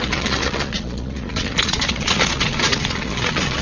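Plastic bag of frozen peas and carrots crinkling in irregular crackles as it is squeezed and shaken to pour the vegetables out.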